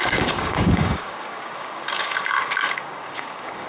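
Beyblade spinning tops clattering and scraping against each other and the plastic stadium in a run of quick clicks that dies away after about a second. A few lighter clicks follow about two to three seconds in.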